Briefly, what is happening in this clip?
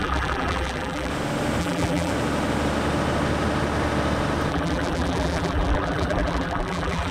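John Deere 9520 four-wheel-drive tractor's diesel engine running steadily, its note shifting a few times as it works.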